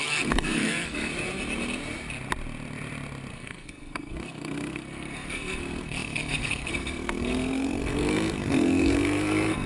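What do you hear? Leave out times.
Motorcycle engine running while riding in city traffic.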